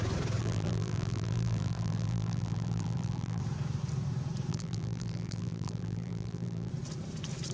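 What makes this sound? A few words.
vehicle engine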